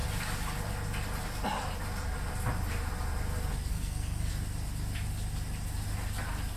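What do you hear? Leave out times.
Steady low mechanical rumble of kitchen equipment with scattered light clicks and knocks of kitchen work.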